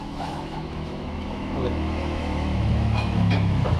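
A motor vehicle's engine running nearby, growing louder about three seconds in and then dropping away abruptly just before the end.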